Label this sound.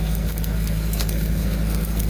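welding arc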